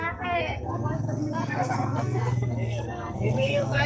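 People talking over the steady low hum of a running vehicle engine, which grows stronger about a second in.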